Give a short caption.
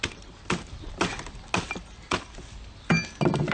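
A blade chopping into a whole smoked beef carcass.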